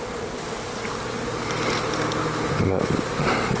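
Honeybees buzzing faintly in a steady hum over the frames of an open hive.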